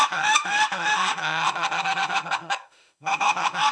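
RedBone specklebelly (white-fronted goose) call blown with a cupped two-handed grip, making the scratch or murmur: a fast run of wavering, rolling goose notes. The run breaks off briefly near three seconds in, and a second run follows.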